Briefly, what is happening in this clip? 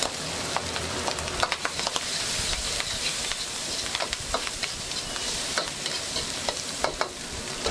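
Fried rice sizzling in a hot wok while a spatula strikes and scrapes the pan in quick, irregular strokes.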